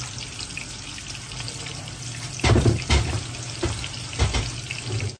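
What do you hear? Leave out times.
Water running steadily from a kitchen tap, with a steady low hum underneath. A few short knocks of cookware fall over it.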